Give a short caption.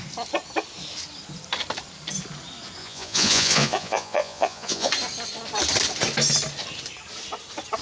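Two roosters fighting.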